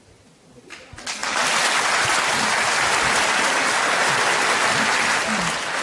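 Audience applauding, starting after a short quiet about half a second in, holding steady and fading near the end.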